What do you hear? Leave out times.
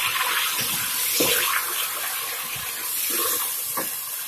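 Tomato, ginger, garlic and green chili paste sizzling in hot oil with browned onions in an aluminium pot, the sizzle fading steadily as the wet paste cooks down. A few knocks of a wooden spoon stirring against the pot.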